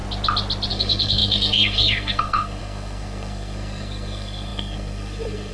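Black woodpecker calling: a rapid run of high notes lasting about two seconds that drop away at the end, then a fainter short call about three and a half seconds in.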